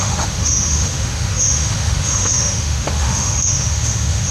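Forest ambience: short high-pitched chirps repeating about once or twice a second over a steady low rumble, with a few faint clicks.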